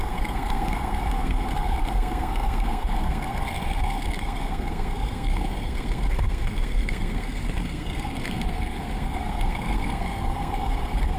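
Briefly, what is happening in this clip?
Bicycle rolling along a gravel trail.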